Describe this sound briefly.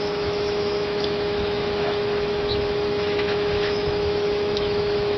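Electric pottery wheel motor giving a faint, steady whine while clay is thrown on it.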